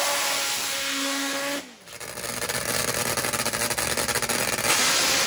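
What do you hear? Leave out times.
A nitro-burning Top Fuel drag motorcycle engine revving hard and pulling away, rising in pitch.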